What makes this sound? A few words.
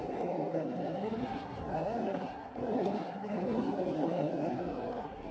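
wind noise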